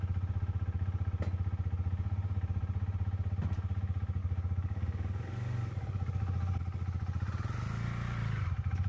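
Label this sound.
motorcycle engine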